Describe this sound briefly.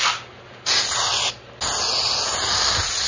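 Aerosol spray-paint can: two bursts of quick rhythmic rattling as the can is shaken.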